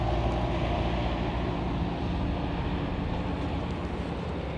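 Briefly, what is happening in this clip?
A heavy motor vehicle passing.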